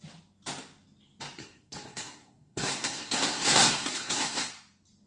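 Kitchen handling noises: a few sharp knocks and clicks, then about two seconds of loud rustling, scraping noise starting just under three seconds in.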